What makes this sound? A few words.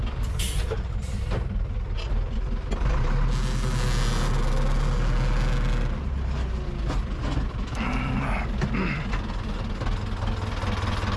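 tractor engine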